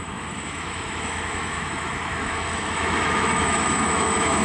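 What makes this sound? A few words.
freight train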